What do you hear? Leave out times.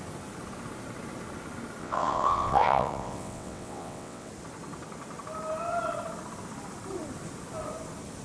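A few short, pitched animal calls over a steady outdoor hiss.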